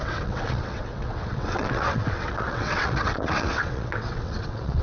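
Packaging and a canvas tote bag being handled by hand: soft rustling with a few light clicks and taps, the clearest about two seconds in and again between three and four seconds in.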